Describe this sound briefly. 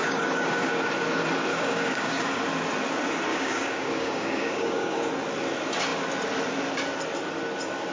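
Universal Instruments Advantis AX-72 pick-and-place machine running.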